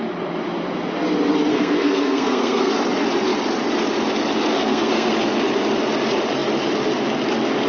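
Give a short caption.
A pack of NASCAR Whelen Modified race cars, their V8 engines running at speed.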